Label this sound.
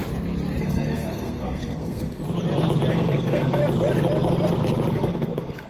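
scooter engine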